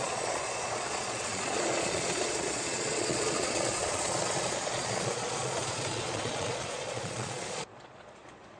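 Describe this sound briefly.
HO-scale model train running along the track, its motor and wheels on the rails making a steady rushing noise. The noise swells and fades a few times.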